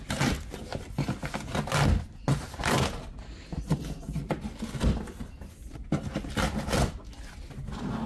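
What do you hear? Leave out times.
Cardboard packaging being pulled open and torn by hand.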